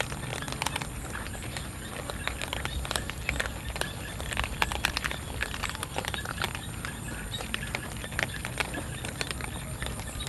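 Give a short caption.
A group of cats crunching dry kibble.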